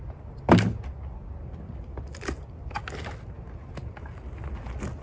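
Split firewood being handled: one heavy wooden thunk about half a second in, then a few lighter scattered knocks and clacks.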